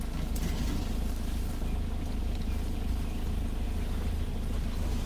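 Open safari vehicle driving off-road through dense bush: a steady engine and drive rumble, even throughout.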